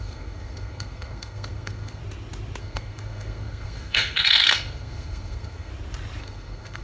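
A small hard object drops and clatters briefly on a hard surface about four seconds in: one sharp click, then about half a second of rattling. Before it comes a run of faint, light ticks, about five a second.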